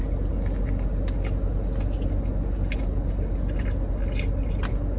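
A man biting into a cheeseburger and chewing it with his mouth closed, faint wet clicks coming through now and then, over a steady low hum.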